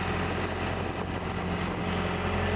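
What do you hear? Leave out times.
John Deere 410 backhoe loader's engine running steadily.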